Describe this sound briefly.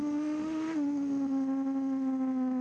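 Kawasaki ZX-6R 636 cc inline-four race bike's engine heard onboard at speed, with wind rush.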